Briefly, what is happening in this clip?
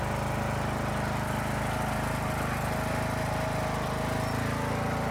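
Riding lawn mower's engine running steadily as it mows.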